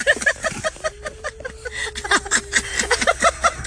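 Arctic wolves howling: one long steady howl over a chorus of short yips.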